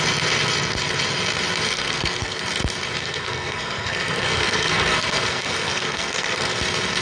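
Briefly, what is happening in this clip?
Stick-welding arc of a 4 mm E6013 electrode at 150 amps from a Multipro EG 200A-SC inverter welder: a steady crackle and sizzle as the rod burns down, easing briefly a few times, with a couple of sharp pops.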